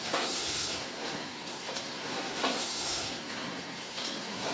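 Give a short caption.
PET bottle blow-moulding machine running in production.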